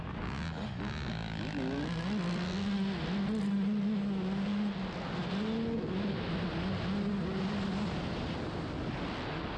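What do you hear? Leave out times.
Motocross dirt bike engines racing, revving up and easing off again and again.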